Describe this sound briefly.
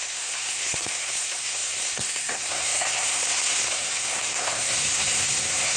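Carrot pieces sizzling in oil in a nonstick frying pan, with a steady hiss.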